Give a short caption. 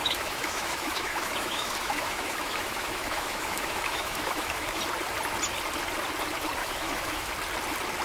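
A stream running steadily as a continuous, even rush of water. Brief high ticks are scattered through it.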